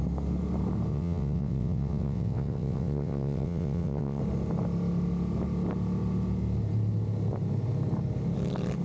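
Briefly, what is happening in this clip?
Motor vehicle engines running steadily, with a few rising and falling revs as vehicles pull away.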